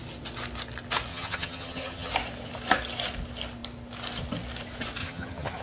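Crumpled brown packing paper rustling and crackling in short, irregular bursts as a cat shifts and paws about on it in a cardboard box, with the sharpest crackle about two and a half seconds in.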